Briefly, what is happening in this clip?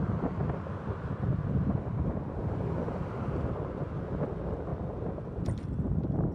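Wind buffeting the microphone of a camera on a moving bicycle, over steady tyre and road noise from rolling on asphalt.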